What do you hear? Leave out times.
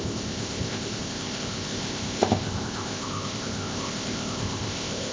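Metal tools and mower parts being handled over a steady background hum.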